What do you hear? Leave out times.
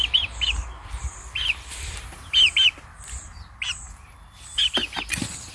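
Young chickens peeping in short, falling chirps, scattered through.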